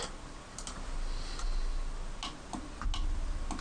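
About eight short, irregular clicks of a computer mouse and keyboard as a Blender scene is being worked on, over a low steady hum.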